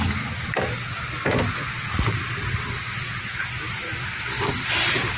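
A short knock, then a couple of sharp clicks and a brief rustle near the end over quiet room hiss: someone handling things at the microwave and pulling on a glove.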